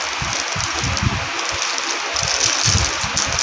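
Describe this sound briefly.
Plastic bag crinkling and rustling as a spinning reel in its wrapping is lifted out of a cardboard box and unwrapped.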